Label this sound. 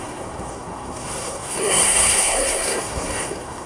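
fishing reel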